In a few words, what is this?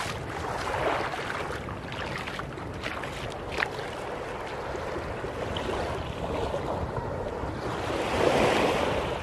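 ocean waves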